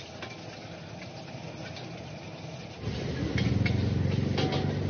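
Egg sizzling in a hot carbon-steel wok over a gas burner. About three seconds in it gets louder, with a low steady rumble and a few sharp clanks and scrapes of a metal spatula against the wok as the egg is stirred.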